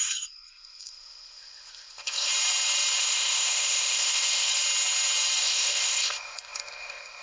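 Small metal lathe running with a steady high-pitched whine. It stops about half a second in, a few light clicks follow, then it runs again for about four seconds and stops.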